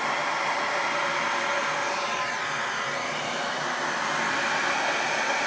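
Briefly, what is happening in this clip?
Handheld hair dryer blowing steadily, its whine wobbling up and down in pitch as it is swept back and forth.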